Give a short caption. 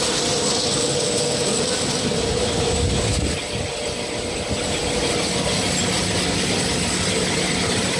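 Ampoule washing machine running.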